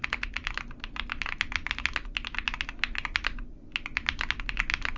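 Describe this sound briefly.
Custom OwLab Mr Suit TKL mechanical keyboard with Krytox-lubed Zaku switches, a POM plate, PE foam and plate foam, and GMK keycaps, being typed on at a fast steady pace: a dense run of keystrokes with a few brief pauses. The PE foam gives the board its marble-like thock.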